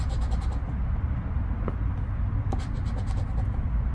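A poker chip scraping the latex coating off a scratch-off lottery ticket in quick strokes. There is one run of strokes at the start and another about three seconds in.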